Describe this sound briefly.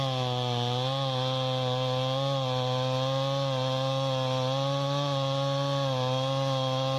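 Two-stroke chainsaw with a blunt chain cutting through a large sengon log.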